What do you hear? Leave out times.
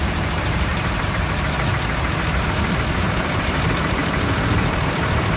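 Vehicle cabin noise while driving: a low engine and road rumble.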